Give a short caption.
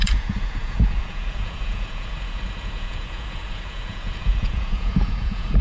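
Metal karabiners and rigging hardware clinking in short clusters while a tree climber handles a sling and rigging rope, over a steady low rumble and scattered dull thumps.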